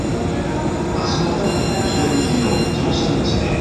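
An E531 series electric train standing at the platform: a steady hum from its equipment with thin high whines setting in about half a second in, amid station noise.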